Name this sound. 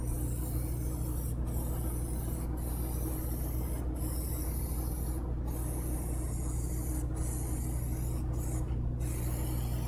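spray can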